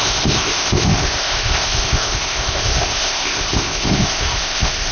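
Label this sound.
frying food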